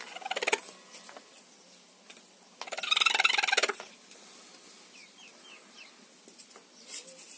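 Broody hen sitting on her eggs calling as a straw pokes at her: a short call at the start, then a louder call about a second long three seconds in, the protest of a hen that will not leave her nest.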